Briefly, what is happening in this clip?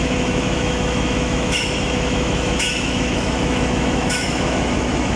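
Steady engine-room machinery noise with a constant hum and a steady tone.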